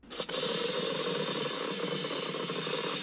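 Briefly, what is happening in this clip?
Powder coating gun spraying with compressed air, worked in trigger pulls: a few short blasts.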